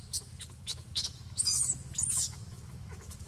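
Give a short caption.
Infant macaque giving a string of short, sharp, high-pitched squeaks and cries.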